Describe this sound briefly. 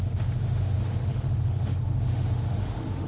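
Low, steady droning horror-film score: held tones over a deep rumble, with faint scattered ticks.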